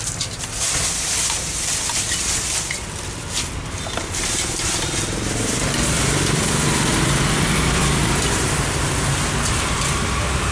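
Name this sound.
traffic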